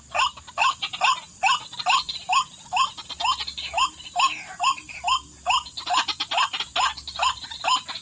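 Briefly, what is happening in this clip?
White-breasted waterhen (ruak-ruak) calling.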